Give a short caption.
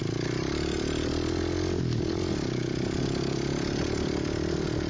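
Small off-road vehicle engine running under way, heard close from a camera mounted on the handlebars, its pitch rising and falling as the throttle is opened and eased.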